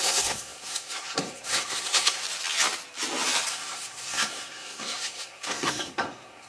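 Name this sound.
plastic wrap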